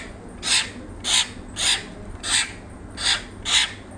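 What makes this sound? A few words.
myna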